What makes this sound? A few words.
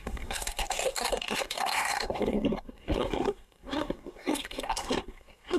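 ice chewing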